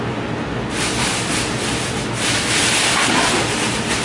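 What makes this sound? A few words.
plastic bag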